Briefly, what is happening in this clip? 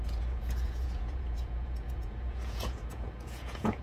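A picture book being opened and its pages handled: soft paper rustles and light clicks.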